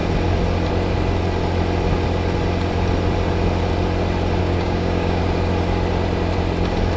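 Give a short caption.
Motorcycle engine running at a steady cruise on the road, with wind and road noise.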